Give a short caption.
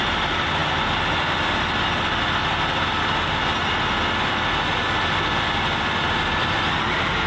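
Pulling tractor's engine running hard and steady at high revs, slowly growing louder.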